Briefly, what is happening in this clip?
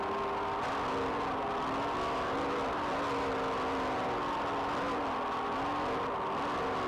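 Off-road race vehicle's engine running hard on a dirt road, its pitch rising and falling with the throttle. It sits over a steady rush of wind and tyre-on-gravel noise at the onboard camera.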